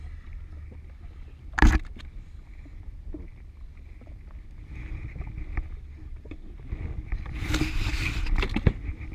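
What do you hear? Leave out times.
Small waves lapping against the hull of an anchored jet ski, with scattered handling clicks and knocks from gear on board.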